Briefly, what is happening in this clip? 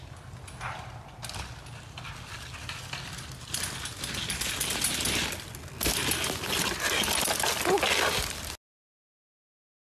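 Mountain bike rolling down a leaf-covered dirt trail, its tyres crunching through dry leaves.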